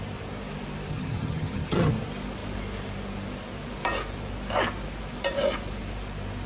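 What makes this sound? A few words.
frying pan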